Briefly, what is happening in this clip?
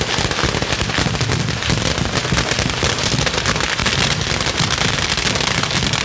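A Sanseverese-style fireworks battery (batteria): ground-laid chains of firecrackers going off in a dense, continuous rattle of loud bangs like machine-gun fire.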